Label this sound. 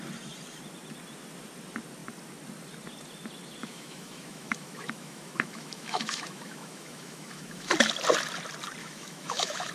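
water splash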